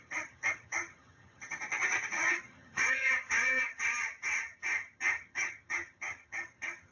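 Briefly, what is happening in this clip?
JJ Lares T1 duck call blown in a calling-contest routine.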